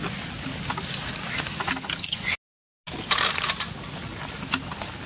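Macaque giving a sharp, very high-pitched squeal about one and a half seconds in, then a second shorter cry near the end, over light scuffling and rustling in dry leaves. The sound cuts out for half a second just after the first squeal.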